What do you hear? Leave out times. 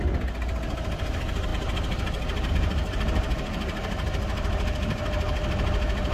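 Vehicle engine running steadily, with a low rumble and a steady mid-pitched whine.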